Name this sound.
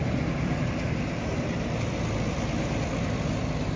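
bus engine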